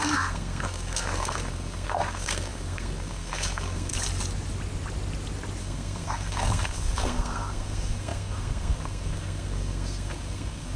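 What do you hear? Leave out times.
Hands sloshing and splashing through shallow muddy water and rice stubble, with scattered short wet splashes over a steady low rumble.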